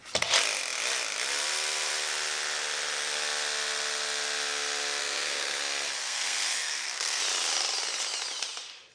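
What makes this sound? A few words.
rotary hammer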